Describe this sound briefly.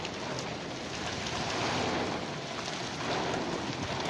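Rain falling on a flat rooftop in a thunderstorm: a steady hiss of drops.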